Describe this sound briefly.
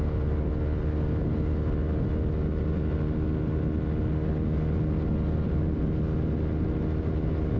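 Yamaha Aerox 155 scooter's single-cylinder four-stroke engine running through a JVT V3 aftermarket exhaust, cutting in abruptly.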